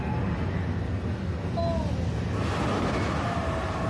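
Earthquake ride special effects: a loud, steady rumbling noise with a few brief high squeals, growing fuller a little past halfway.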